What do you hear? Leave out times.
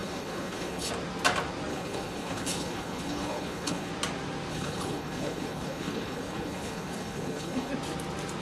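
Steady low hum of laundromat machines.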